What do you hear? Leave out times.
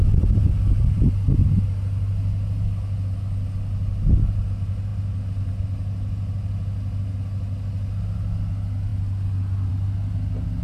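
A 2010 Ford Mustang GT's V8 idling through a Flowmaster American Thunder exhaust, with a steady deep note.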